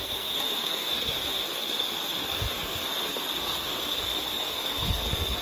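Shallow river water running and splashing over rocks, with a steady high-pitched tone above it. Low rumbling buffets come in near the end.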